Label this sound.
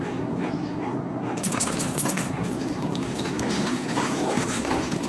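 dog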